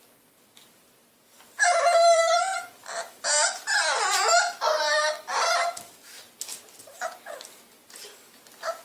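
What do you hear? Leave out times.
French bulldog puppy barking and yapping impatiently in quick runs, demanding a hand brush she can't reach.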